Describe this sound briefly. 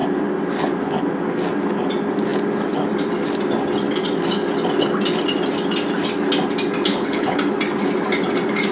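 Kitchen knife chopping green onions on a cutting board: a fast, uneven run of blade taps on the board.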